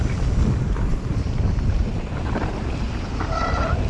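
Wind buffeting an action camera's microphone on a fast mountain-bike descent, over the steady rumble of the bike and its tires on a dry, loose dirt trail.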